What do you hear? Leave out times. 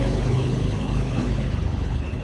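A low motor rumble, like a vehicle running nearby.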